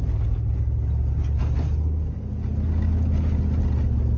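Stock Jeep driving on a dirt road, heard from inside the cabin: a steady low engine and tyre drone with road noise over it, briefly dipping about two seconds in.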